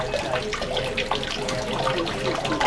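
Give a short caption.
Water running and splashing steadily into a temple's stone purification basin (temizuya), a continuous patter of small splashes.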